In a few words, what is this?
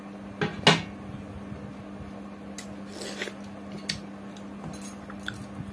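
dishware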